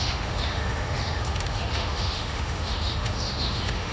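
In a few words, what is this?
birds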